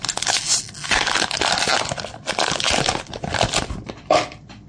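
A Pokémon trading card booster pack's foil wrapper being torn open and crinkled by hand, a dense crackling rustle that stops about four seconds in, followed by a few faint handling clicks.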